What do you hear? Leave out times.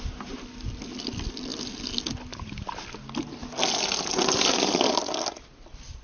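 A wet foam sponge scrubs soapy car-shampoo water over a VAZ 2106's trunk-lining panels, with irregular squelching strokes and trickles of water.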